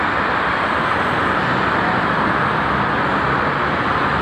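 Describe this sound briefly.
Steady road traffic noise from a busy multi-lane street, with cars and other motor vehicles passing in a continuous hum.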